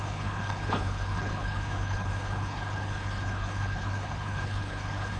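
C5 Corvette's 5.7-litre V8 idling steadily with a low, even hum, and a single click about a second in.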